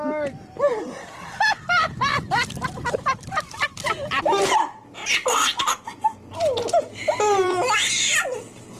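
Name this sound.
shotgun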